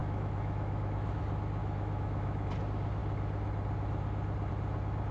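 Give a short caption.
Farm tractor engine idling steadily close by, a constant low hum that does not change in pitch or level.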